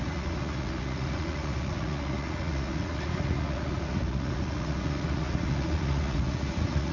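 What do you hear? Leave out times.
AVR Puma 4.0 self-propelled potato harvester at work lifting potatoes: its diesel engine and harvesting machinery run with a steady drone.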